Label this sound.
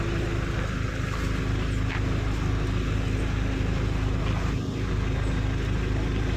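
truck engine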